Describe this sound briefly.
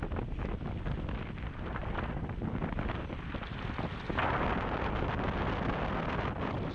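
Wind buffeting a microphone held outside a moving car's window, with the car's tyres crunching over a gravel road.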